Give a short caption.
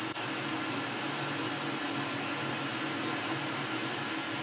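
Boxford metal lathe running and taking a facing cut on a metal workpiece, a steady machine hum with the hiss of the cutting tool.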